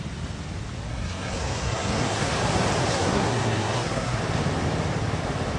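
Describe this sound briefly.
Small waves washing onto a beach.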